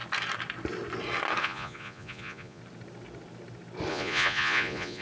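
Metal bead-and-bar-link necklace clinking as it is handled. There is a sharp click about one and a half seconds in, and a longer jingling rustle of the chain near the end.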